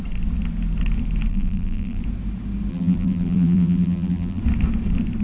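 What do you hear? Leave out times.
Car engine and road rumble heard from inside the cabin while driving, a steady low drone with the engine note shifting slightly in pitch.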